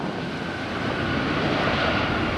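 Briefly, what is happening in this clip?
An Airbus A350-900 airliner's Rolls-Royce Trent XWB engines as it touches down and rolls out.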